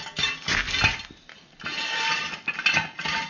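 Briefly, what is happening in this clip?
Steel jack stand clanking and clinking as it is set down and positioned under the ATV, with many sharp metal knocks, some scraping and a faint ring from the steel.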